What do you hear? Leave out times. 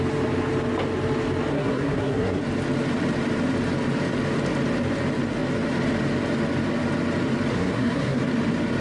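Steady mechanical hum made of several constant tones.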